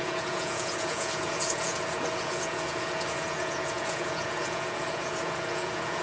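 Homemade coffee, brown sugar and oil scrub rubbed over a wet leg by hand: faint rasping strokes over a steady hiss, the rasping clearest in the first couple of seconds.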